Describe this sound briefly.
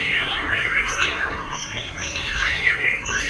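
Caged white-rumped shamas (murai batu) singing in competition, several at once: a dense, unbroken run of quick, varied whistled phrases and chatters that overlap one another.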